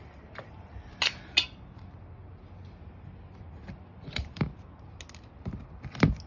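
Clear plastic clothes storage case used as a compost bin, its lid being handled: a string of irregular sharp plastic clicks and taps, the loudest about two-thirds of the way through.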